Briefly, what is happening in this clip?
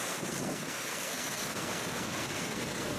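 Heavy rain and strong gusting wind in a thunderstorm: a loud, steady rush of downpour, with gusts buffeting the microphone now and then.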